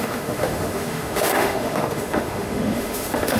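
Cardboard packaging being handled: a small Intel CPU retail box opened and its inner cardboard cooler box slid out, with light rustles and scrapes. The loudest scrape comes about a second in.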